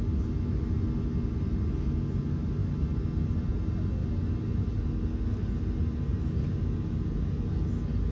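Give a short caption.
Airliner cabin noise during the takeoff roll: jet engines at takeoff thrust over a heavy low rumble.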